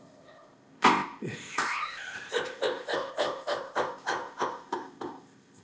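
A wine cork batted out of a bowl by a cat drops and lands with a single sharp knock. A person then laughs in a run of about ten short "ha"s, each falling in pitch.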